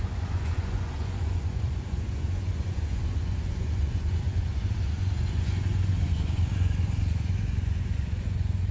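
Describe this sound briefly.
A motorcade of cars and escort motorcycles driving past, engines running and tyres on the road, making a steady low rumble.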